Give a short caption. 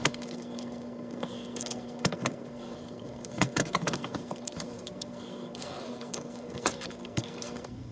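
Hands lacing paracord through the metal grommets of a canvas rifle cheek rest, making scattered light clicks, clinks and rustles as the cord is pulled through and tightened. A faint steady low hum runs underneath.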